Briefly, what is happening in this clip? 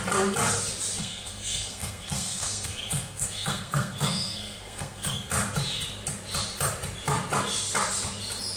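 Wooden pestle pounding and mashing roasted, peeled eggplant in a ceramic bowl.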